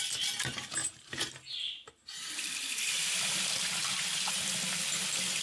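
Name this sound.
water tap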